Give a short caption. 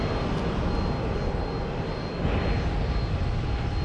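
Steady aircraft noise on an airport apron: a constant high whine and a lower hum over a heavy rumble.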